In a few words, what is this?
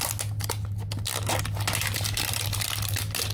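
packaging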